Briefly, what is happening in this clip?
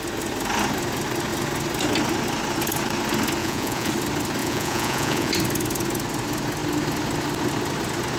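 Diesel engine of heavy farm or construction machinery idling steadily.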